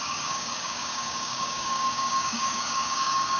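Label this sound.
hair dryer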